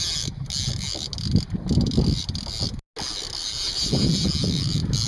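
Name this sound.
wind noise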